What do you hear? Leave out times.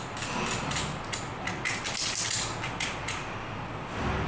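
Hard plastic toy parts and clear candy-filled wheel capsules clicking and rattling as they are handled and pried apart, in several short clusters of clicks.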